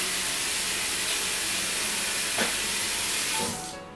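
A steady, even hiss like static or rushing air, which fades out near the end.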